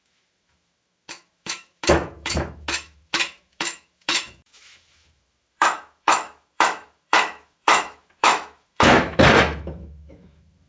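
Hammer blows on the rusty iron handwheel hub of an antique grape crusher, knocking the wheel off its shaft. Two runs of about eight blows at roughly two a second, with a short pause between. The last two blows are the loudest and ring on briefly.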